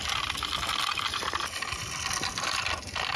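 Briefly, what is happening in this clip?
A toy fire truck is being rolled by hand over rough stone and concrete, its wheels and running gear making a continuous grinding rattle.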